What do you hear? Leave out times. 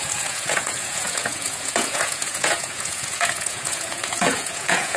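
Rice stir-fried in a hot wok.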